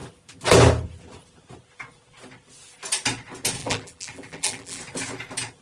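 A damp towel shaken out once with a sharp snap about a second in, then rustling and light clattering as it is draped over the bars of a metal clothes-drying rack.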